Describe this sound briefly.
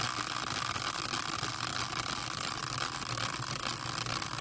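Hand-spun caster wheel whirring steadily on its bearing as it spins freely, slowly growing quieter as it winds down.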